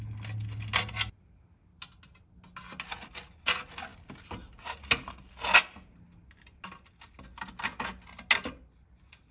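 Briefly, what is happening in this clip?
Hand work on a small metal toy car: scattered clicks and taps of metal parts and tools, with stretches of rasping and scraping.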